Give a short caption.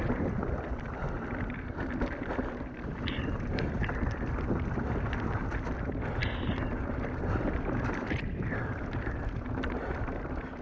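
Wind rushing over an action camera's microphone as a mountain bike runs downhill, tyres rolling on wet dirt and gravel, with the bike rattling and knocking over bumps and roots.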